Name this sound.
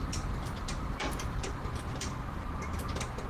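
car jack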